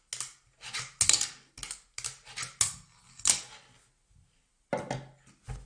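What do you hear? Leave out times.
Fingerboard being skated by hand on a tabletop: the deck and wheels clack down again and again, with short stretches of rolling and scraping as it grinds along a metal rail.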